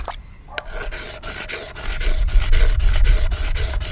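A small stone blank being ground by hand on a wet sandstone slab: quick, gritty back-and-forth rubbing strokes, about four a second, starting about a second in. The strokes are tapering the piece from belly to tail while shaping an effigy pendant.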